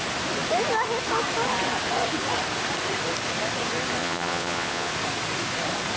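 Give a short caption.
Steady rushing of running water.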